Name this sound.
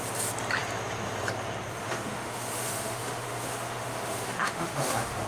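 rustling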